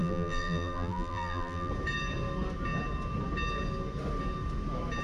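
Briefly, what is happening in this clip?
Train car rolling along the track, heard from inside the car through an open window.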